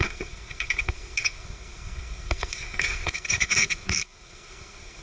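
Plastic wheel-well fender liner being pried off: a string of sharp clicks and short scrapes as its plastic retaining clips are worked loose, with the loudest click about four seconds in.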